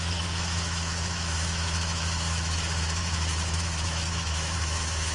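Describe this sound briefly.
Motorcycle engine running at a steady pitch while riding at speed on track, heard from an onboard camera with constant wind and road rush over the engine note.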